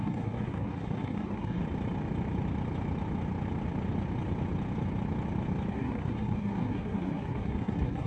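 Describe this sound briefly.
Detroit Diesel Series 60 engine of a 2003 MCI D4500 coach bus running steadily, heard from on board the bus, with no revving up or down.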